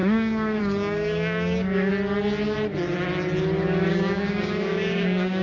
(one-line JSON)
{"title": "Unit 3 Within Snetterton Circuit, W Harling Rd, Norwich, United Kingdom - British Superbikes 2005 ... 125 qualifying ...", "date": "2005-07-09 13:00:00", "description": "british superbikes ... 125 qualifying ... one point stereo mic to minidisk ... time approx ...", "latitude": "52.46", "longitude": "0.95", "altitude": "41", "timezone": "Europe/London"}